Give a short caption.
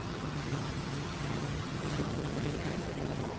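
Sea surf on the beach.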